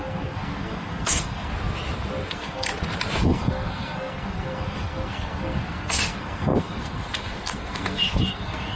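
Sharp cracks and duller knocks from a Diana Outlaw PCP air rifle being handled and fired at steel spinner targets. There are two sharp cracks, about a second and about six seconds in, with three duller knocks between and after them.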